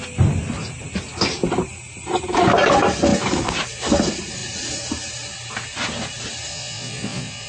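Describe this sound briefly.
A tire and wheel being lifted and set down onto the cone of a bubble wheel balancer: several knocks and scrapes.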